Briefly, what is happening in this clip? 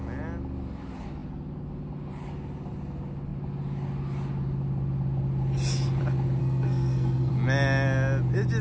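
Dodge Charger Scat Pack's 392 (6.4 L) HEMI V8 heard from inside the cabin, cruising steadily.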